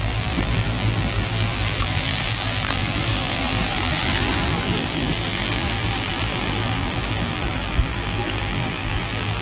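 Steady wash of small waves on a sandy shore, with a low steady hum underneath.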